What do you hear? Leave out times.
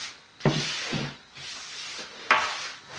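Wooden countertop being wiped by hand in repeated back-and-forth rubbing strokes.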